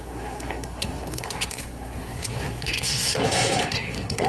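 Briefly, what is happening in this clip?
Irregular small metallic clicks and clinks of a homemade steel trigger assembly being worked by hand, its lever and parts snapping and rattling as they move.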